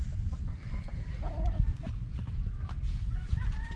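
Rooster clucking, with a drawn-out crow-like call starting about three and a half seconds in. Small sharp clicks of pliers working wire, over a steady low rumble.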